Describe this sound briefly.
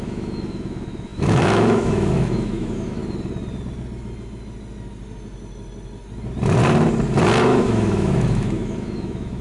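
Stock 2021 Ford Mustang GT's 5.0-litre V8 idling through its quad-tip exhaust and being revved in short throttle blips, about nine in all, some in quick pairs, each climbing and falling back to idle.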